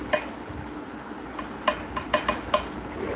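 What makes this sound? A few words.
clicks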